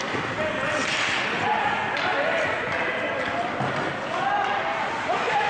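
Ice hockey play in an echoing rink: sharp clacks of sticks on the puck and a hissing skate scrape about a second in, over indistinct shouting voices of players and spectators.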